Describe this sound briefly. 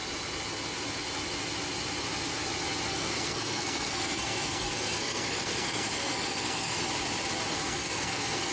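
Band sawmill's blade running and cutting lengthwise through a coconut-palm (glugu) log: a steady mechanical rushing noise.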